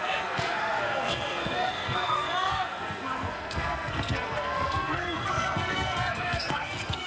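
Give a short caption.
A basketball dribbled on a hardwood court, with repeated short thumps, and sneakers squeaking in short chirps, over steady arena crowd noise.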